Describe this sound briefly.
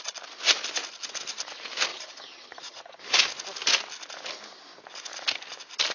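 Footsteps crunching on the gravel ballast of a railway track at a steady walking pace.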